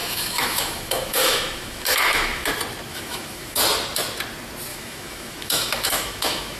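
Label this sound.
hose clip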